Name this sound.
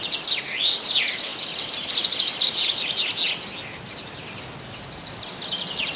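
songbird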